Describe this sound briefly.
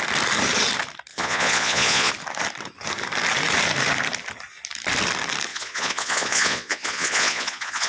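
Paper mailer and clear plastic garment bags crinkling and rustling as they are opened and handled, in irregular bursts with short pauses.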